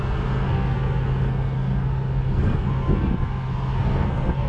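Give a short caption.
Safari tram running along, a steady low hum from its drive over a rumbling road noise.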